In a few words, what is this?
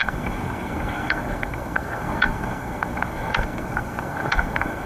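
ski poles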